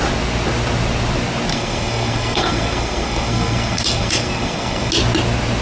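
A handful of small sharp clicks, about five, from fingers handling a small object on a desk, the last four coming in two quick pairs in the second half. A steady low electrical hum lies under a quiet room tone.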